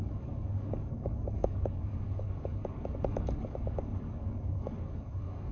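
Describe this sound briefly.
Steady low rumble of a car driving at road speed, heard from inside the cabin, with scattered light clicks and ticks.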